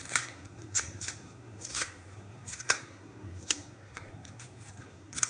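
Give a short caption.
Knife and fingers working the thick green skin off a raw nendran plantain: a run of short, irregular, crisp scrapes and snaps as the peel is pried up and torn away in strips.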